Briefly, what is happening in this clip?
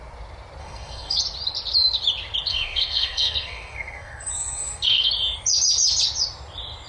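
Songbirds singing: phrases of chirps and quick trills, with short pauses between bursts, over a faint steady background hiss.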